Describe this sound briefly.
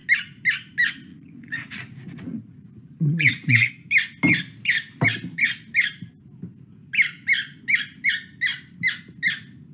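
Male cockatiel singing.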